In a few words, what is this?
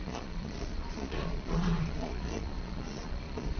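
pencil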